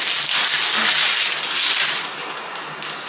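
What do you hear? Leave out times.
Crinkling and crackling of a sealed plastic cookie wrapper being worked and pulled open by hand, a wrapper that is hard to get open.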